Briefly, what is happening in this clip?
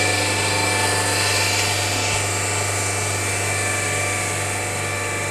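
Steady drone of a running motor: a low hum under several held higher tones.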